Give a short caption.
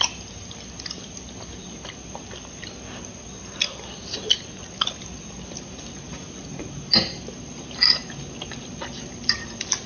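A person eating: quiet chewing with scattered light clicks of a metal fork against a plate.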